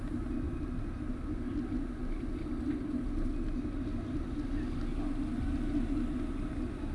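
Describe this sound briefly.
Steady road noise from a vehicle moving along a street: a continuous low rumble with a constant hum over it, unbroken throughout.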